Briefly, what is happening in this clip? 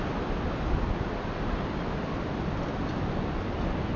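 Wind buffeting the microphone.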